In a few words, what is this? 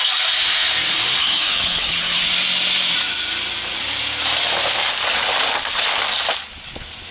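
car engine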